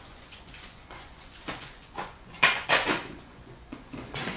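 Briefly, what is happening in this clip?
Hands opening a metal trading-card tin and handling foil card packs: irregular clicks, knocks and crinkles of tin and wrappers, some of them sharp.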